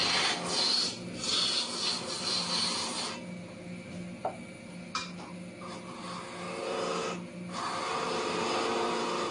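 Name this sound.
wood lathe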